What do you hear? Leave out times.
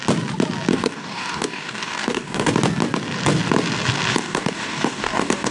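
Fireworks display going off in rapid, irregular succession.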